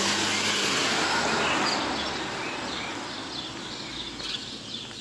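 A car driving past on the street, its engine hum and tyre noise swelling to a peak about a second in and then fading away. Birds chirp faintly in the background.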